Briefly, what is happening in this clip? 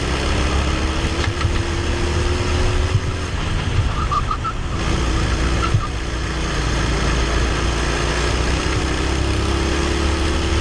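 Racing kart engine heard from on board, revving up along the straights and dropping back sharply when the driver lifts for the corners, several times over.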